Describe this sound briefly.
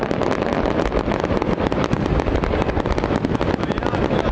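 Aerial firework shells bursting in rapid, unbroken succession: a dense run of bangs and crackles.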